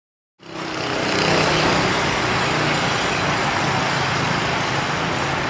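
Steady rushing outdoor background noise, cutting in suddenly about half a second in, with a faint low hum underneath at first.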